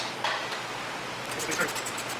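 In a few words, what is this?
ratchet wrench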